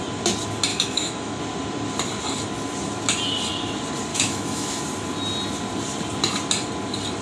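A steel ladle stirring thick semolina batter in a steel pot, knocking and clinking against the pot's sides every second or so, over a steady hum.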